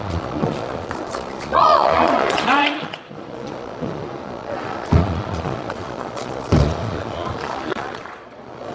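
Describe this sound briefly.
Table tennis rallies: a celluloid-type ball clicking off bats and table, with a few louder thuds.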